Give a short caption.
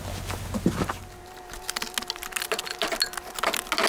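Light metallic clinks and clanks of truck-wheel hardware being handled at a spoked (Dayton) wheel hub.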